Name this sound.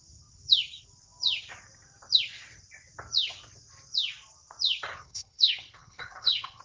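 bird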